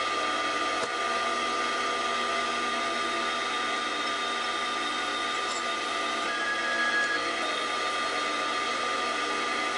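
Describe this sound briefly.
Small benchtop metal lathe running and turning down a thin steel motor shaft, a steady whine with no let-up.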